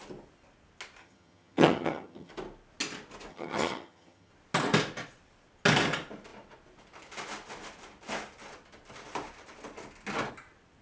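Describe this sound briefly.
Lego bricks and wall sections being pried apart and dropped onto piles of loose bricks on a table: irregular hard plastic clicks and clattering, a few sharp knocks at a time with short gaps between.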